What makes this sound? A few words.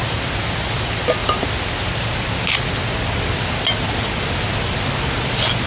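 speed square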